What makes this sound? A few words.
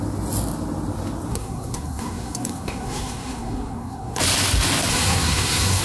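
frying pan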